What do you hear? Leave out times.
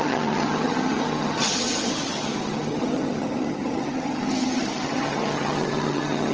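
Cross Country Class 170 Turbostar diesel multiple unit running in alongside the platform, its underfloor diesel engines humming steadily as the noise builds.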